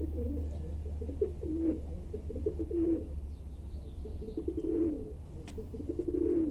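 Feral pigeons cooing in repeated low phrases of about a second each, over a steady low rumble.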